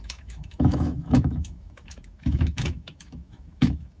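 Handling noise from a small metal-tube rear-wheel pet cart and its fabric stirrups: light knocks, clicks and rustles in about four short bursts.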